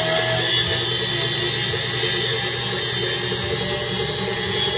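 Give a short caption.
KitchenAid tilt-head stand mixer's motor running with an empty bowl, its speed changed several times on the lever.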